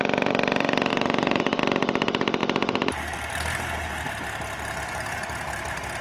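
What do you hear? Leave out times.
Engine of a low-slung custom motorcycle running as it is ridden along, its pitch rising and falling.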